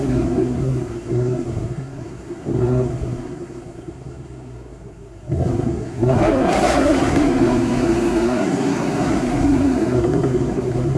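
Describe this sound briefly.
2013 Ford Mustang GT's 5.0-litre V8 being revved.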